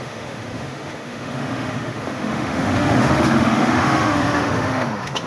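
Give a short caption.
Nissan Xterra SUV engine revving up and down as it crawls through a rocky creek and climbs out.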